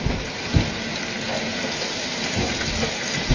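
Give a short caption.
Double-dredged onions deep-frying in the hot oil of a Swan electric deep fat fryer, with a steady sizzling hiss and occasional small pops.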